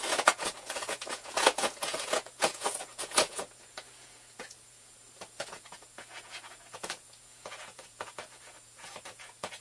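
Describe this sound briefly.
Action-figure box being cut and pulled open with scissors.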